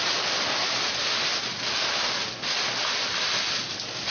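A plastic bag rustling and crinkling as it is handled, with irregular bursts of crackle.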